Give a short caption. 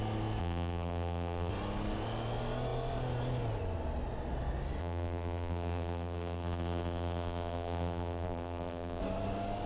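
Triumph Trident 660's inline three-cylinder engine pulling away through the gears.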